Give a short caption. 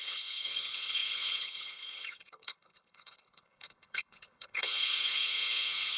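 Power tool running with a steady high-pitched whine in two spells.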